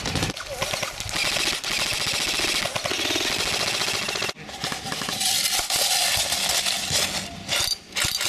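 Airsoft guns firing full-auto bursts, each a fast, even rattle of shots. Several bursts come one after another with short breaks between them.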